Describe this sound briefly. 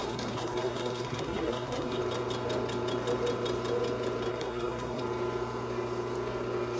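Metal lathe running steadily, spinning a Stihl MS 500i chainsaw cylinder while a cutting tool takes a slow finishing pass off its base face.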